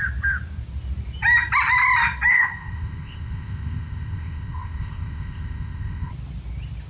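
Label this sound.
rooster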